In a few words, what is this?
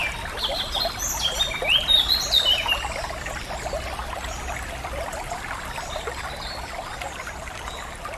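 stream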